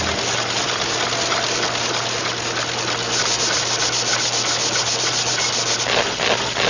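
Machinery running: a steady hum under a noisy hiss, with a fast, even clatter from about three to five and a half seconds in, then slower rhythmic knocks.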